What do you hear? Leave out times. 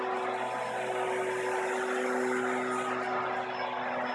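A small RC hovercraft's electric lift-fan and thrust-propeller motors running, their tones stepping up and down in pitch as the throttle is changed.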